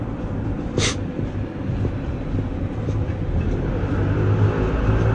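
City street ambience: a steady low rumble of distant traffic, with one short, sharp hiss about a second in. Near the end a vehicle's engine sound grows slightly louder as it comes closer.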